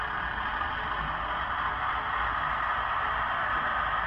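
Diesel railcar engine sound played by an ESU LokSound V4 sound decoder through the small speaker of an OO gauge Class 121 model: a steady, hissy engine note that grows slightly louder.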